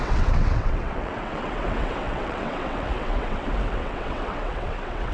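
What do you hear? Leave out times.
Surf washing onto a beach, a steady hiss of waves.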